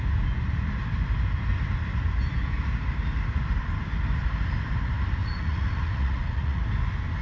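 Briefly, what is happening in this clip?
BNSF mixed freight train's cars rolling past: a steady rumble of wheels on rail, with faint scattered ticks.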